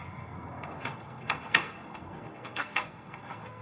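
A few faint, short clicks at uneven spacing over quiet room tone.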